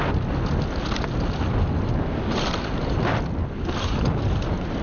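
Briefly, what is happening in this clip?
Downhill mountain bike descending fast over a rough dirt and rock trail: loud wind rushing over the bike-mounted camera's microphone, with the bike rattling and knocking over bumps.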